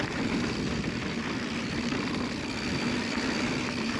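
Mountain bike descending a dirt singletrack: steady wind rush over the action camera's microphone and the tyres rolling on dirt, with a few light clicks and rattles from the bike.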